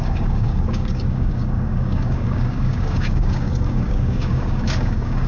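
Outboard engine idling on a drifting boat, a steady low hum, with wind buffeting the microphone and a few sharp clicks.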